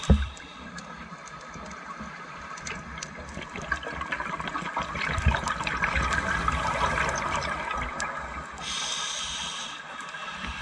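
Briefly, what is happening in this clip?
Scuba regulator breathing underwater.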